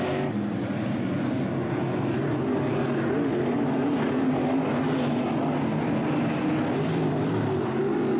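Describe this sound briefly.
A pack of 604 crate late model race cars, each with a small-block V8, running at racing speed on a dirt oval. The engines keep up a loud, steady mass of sound, and their pitch keeps rising and falling as the cars throttle through the turns and down the straights.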